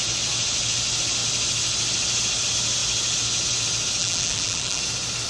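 A chorus of male cicadas calling together: a steady, high-pitched buzz that eases off slightly near the end.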